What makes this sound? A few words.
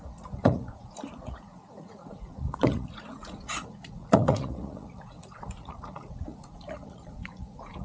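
water splash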